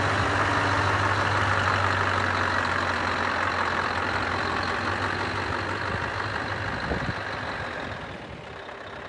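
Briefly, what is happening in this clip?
Scania R500 truck's V8 diesel engine idling steadily.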